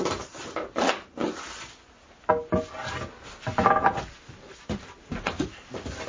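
Hammer and flat pry bar working old wooden floorboards loose: irregular knocks, some with a short metallic ring.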